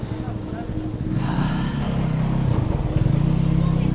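Motorcycle engine running, with a low steady pulsing that grows louder about one and a half seconds in and again near the three-second mark.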